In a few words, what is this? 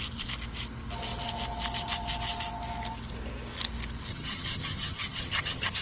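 paint scraping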